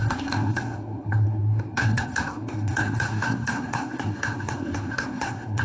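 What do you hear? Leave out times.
Steel spoon beating a raw egg in a small ceramic bowl: rapid clinking of the spoon against the bowl.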